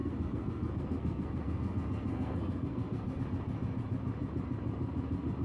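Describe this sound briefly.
Steady rumble of a moving vehicle heard from on board, with a fast, even flutter in its loudness.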